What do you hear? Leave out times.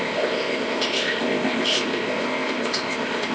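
Handheld vegetable peeler scraping strips of skin off a raw sweet potato: short rasping strokes at an irregular pace, about eight in all.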